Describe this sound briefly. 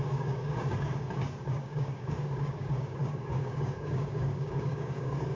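Pedal-powered rail bike (draisine) rolling along a railway track, heard from on board: a loud, steady noise of its steel wheels running on the rails, with a few faint clicks.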